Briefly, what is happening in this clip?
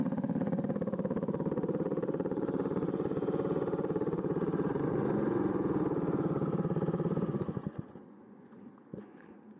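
Honda CB400SS's single-cylinder four-stroke engine running steadily at low revs.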